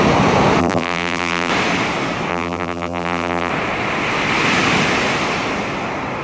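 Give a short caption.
Wind gusting against the camera microphone over a steady outdoor rushing noise.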